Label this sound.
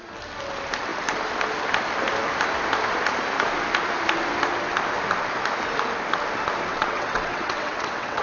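applause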